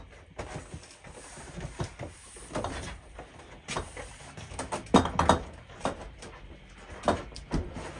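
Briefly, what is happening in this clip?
A tall cardboard box holding a Biryusa refrigerator being carried in and handled, with scuffs, knocks and footsteps.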